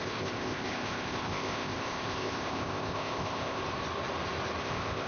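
Freight train of ethanol tank cars rolling past: a steady rumble and rattle of wheels on rail, with a faint steady high whine under it.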